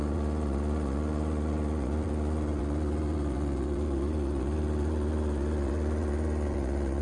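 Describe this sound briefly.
Yamaha Attak snowmobile's 1000 cc four-cylinder four-stroke engine idling steadily, its first run of the day.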